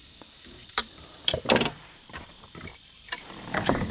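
Scattered clicks and knocks of gear being handled against a plastic kayak as a fish measuring board is fetched out, with a busier clatter near the end.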